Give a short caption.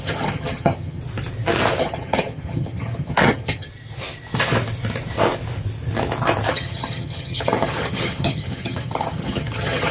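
Axe splitting firewood.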